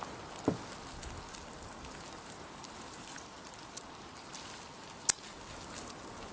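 Crackling and ticking of a pahoehoe lava flow's cooling crust over a steady hiss, with scattered small clicks, a dull thump about half a second in, and one sharp crack about five seconds in.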